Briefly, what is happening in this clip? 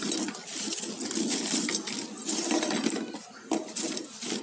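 Crisp fried namak pare being tossed by hand on a ceramic plate to mix in the spices: dry pieces rustling and clicking against one another and the plate.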